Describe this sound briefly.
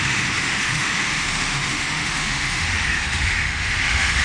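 Lego 12V train running on plastic track: the locomotive's electric motor gives a wavering whine over a low rumble from the wheels and rolling stock.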